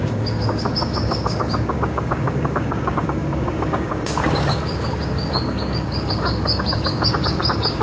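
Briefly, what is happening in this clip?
Hooded merganser ducklings peeping: repeated short series of high-pitched peeps, on and off, over a steady low rumble.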